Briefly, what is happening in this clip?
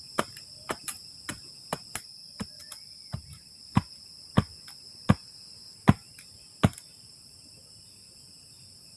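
Crickets and other night insects chirring in a steady, high-pitched chorus.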